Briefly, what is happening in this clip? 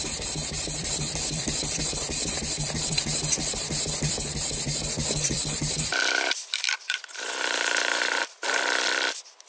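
Hand-tool work on a bench.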